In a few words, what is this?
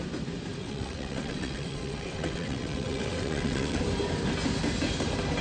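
freight train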